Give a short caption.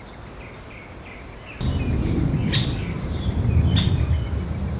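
Wild birds calling in woodland.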